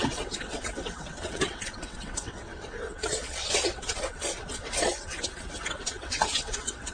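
Eating sounds: chopsticks clicking against a glass dipping bowl, and wet mouth noises as a steamed dumpling is bitten and chewed. The sounds come in scattered short clicks and smacks, thickest about halfway through and again near the end.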